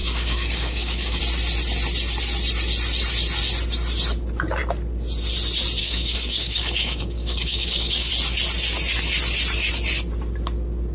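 Stiff-bristled brush scrubbing a wet, soapy cork sheet in quick back-and-forth strokes, a rasping rub that breaks off briefly about a third of the way in and again near the end. The scrubbing is lifting the scorch residue left by laser engraving.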